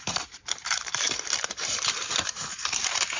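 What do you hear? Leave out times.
Foil candy wrapper crinkling and tearing as it is peeled open by hand, a dense, crisp crackle.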